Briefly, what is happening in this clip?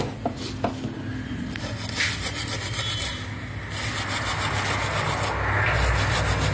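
Small rubbing and a few light clicks as a keypad phone's circuit board is handled and brushed, over a steady low background rumble.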